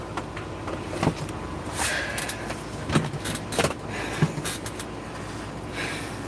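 A few short knocks and clicks, with some rustling, over a steady low hum, as someone moves about off camera.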